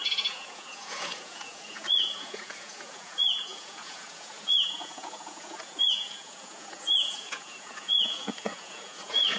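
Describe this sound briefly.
Wild birds calling.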